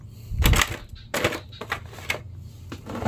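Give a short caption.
Clear plastic blister packaging crackling and clicking in irregular bursts as it is handled.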